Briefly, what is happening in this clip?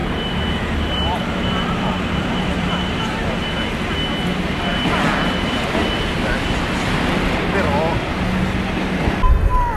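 Outdoor ambience of a city square: a steady murmur of distant traffic and passers-by's voices.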